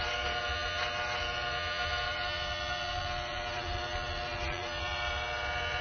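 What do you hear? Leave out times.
Electric hair clipper running with a steady hum as it cuts hair around the ear.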